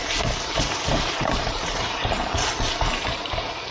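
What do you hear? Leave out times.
Diced potatoes and bacon sizzling in fat in a nonstick frying pan, stirred with a plastic spatula that scrapes and clicks against the pan at irregular moments.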